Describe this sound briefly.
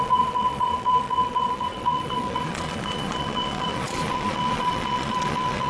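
A300-600 cockpit fire-warning alert set off by an engine 1 fire-detection test.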